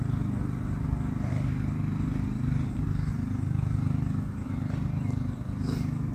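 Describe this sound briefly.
Traxxas Nitro Slash's small nitro engine idling steadily during break-in: an even, low rumble.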